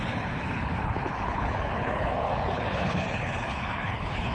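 Steady roar of highway traffic, an even wash of tyre and engine noise with no single event standing out.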